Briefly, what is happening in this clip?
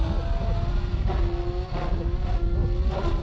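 Electric RC helicopter (flybarless LionBit 465 with a Scorpion motor) flying aerobatics: the main rotor blades buzz and the motor whines, the pitch sliding up and down repeatedly as the rotor loads up and the model swings past.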